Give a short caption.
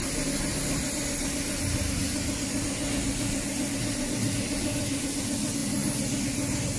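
Gravity-feed compressed-air spray gun spraying wood finish, a steady hiss of air and atomised finish.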